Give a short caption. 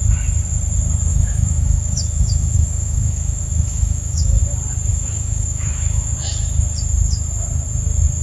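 Forest ambience: a steady high-pitched insect drone.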